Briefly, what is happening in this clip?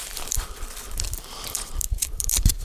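Side twigs being snapped and stripped off a thin green branch by hand: a series of sharp cracks with a rustle of twigs between them.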